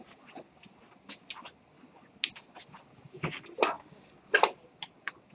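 Irregular clicking and tapping of computer keyboards and mice, with a few louder knocks about halfway through.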